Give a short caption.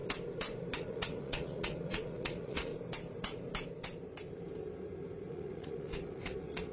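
Hammer blows forging a red-hot Böhler N695 stainless steel knife blade on an anvil.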